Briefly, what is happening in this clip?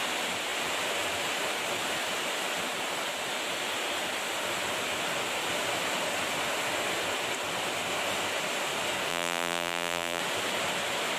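Heavy tropical downpour: a loud, steady, even rush of rain that does not let up.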